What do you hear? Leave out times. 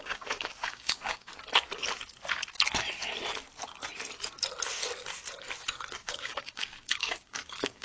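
Close-miked eating of malatang: wet chewing of wide glass noodles dipped in peanut sauce and fresh cilantro, with many small wet mouth clicks and crunches.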